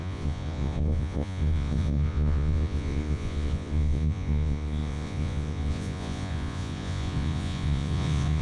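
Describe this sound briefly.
Off-road motorcycle engine running and revving unevenly as the bike climbs a rocky hillside under load.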